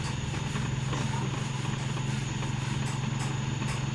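Motorcycle engine of a Philippine tricycle (motorcycle with sidecar) running steadily while riding, a low even drone.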